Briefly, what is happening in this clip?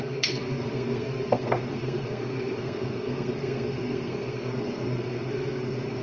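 A steady low hum runs throughout.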